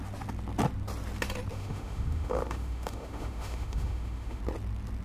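Clear plastic bag crinkling and rustling as it is handled and opened, with a few sharp crackles, the loudest just under a second and about a second in, over a steady low electrical hum.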